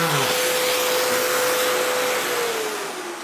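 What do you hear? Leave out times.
Festool random orbital sander lightly sanding a veneered plywood board.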